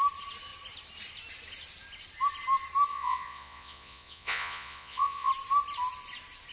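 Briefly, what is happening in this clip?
Indian cuckoo calling its four-note whistled phrase.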